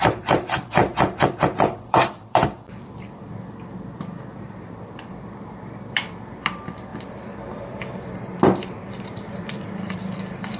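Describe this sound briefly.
Kitchen knife chopping garlic cloves on a wooden cutting board.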